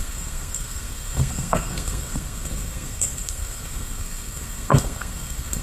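Firewood crackling in a small metal firewood stove: sparse sharp pops and ticks over a low, quiet background, the loudest pop about five seconds in.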